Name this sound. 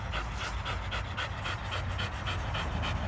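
dog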